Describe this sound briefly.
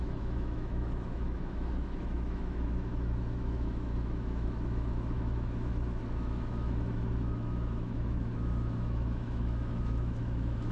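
Steady low drone of a large car-carrier ship's engines as it passes close by.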